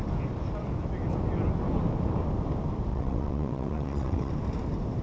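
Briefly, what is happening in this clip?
Wind buffeting the microphone on a moving chairlift chair, a steady low rumble with no distinct mechanical beat.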